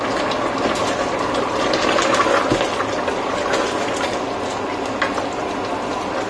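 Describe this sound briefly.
Goat-meat curry with freshly added tomatoes cooking on high heat in a steel pressure-cooker pot while being stirred.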